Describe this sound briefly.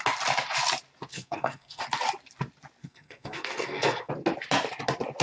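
A box of hockey card packs being torn open and its foil-wrapped packs handled: crackling, tearing and rustling of wrapper and cardboard in several bursts, with sharp clicks.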